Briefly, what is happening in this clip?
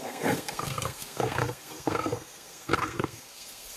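Lion roaring.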